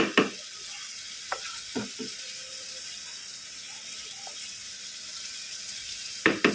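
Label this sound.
frying pan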